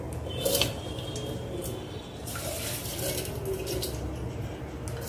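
Milk and water frothing at the boil in a steel pot on a gas stove: faint bubbling with scattered small pops and crackles of the foam. There is a sharper click about half a second in and another near the end.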